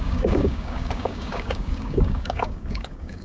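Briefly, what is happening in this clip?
Small waves lapping against a stand-up paddleboard, with a steady low rumble and irregular sharp clicks and small knocks.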